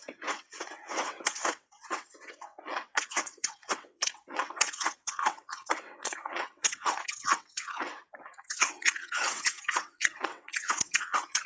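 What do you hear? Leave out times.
Close-miked biting and chewing of ice coated in matcha powder: dense, irregular crunches as big chunks are bitten off and crushed between the teeth.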